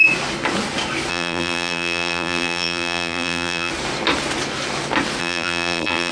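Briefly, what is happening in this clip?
Hand drill boring a hole into a maple board.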